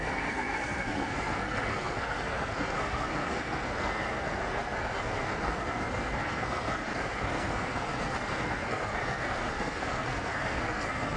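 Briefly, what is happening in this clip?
Electric-hauled freight train of hopper wagons passing, its wheels clattering over the rails with a steady high wheel squeal.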